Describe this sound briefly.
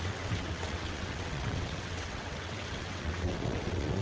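Thunderstorm: steady rain hissing down, with low rolling thunder that swells and fades several times.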